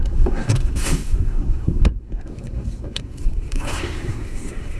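A sharp click about two seconds in, then the steady whine of an electric trolling motor starts. About four seconds in, a cast: the baitcasting reel's spool whirrs, falling in pitch as the line pays out.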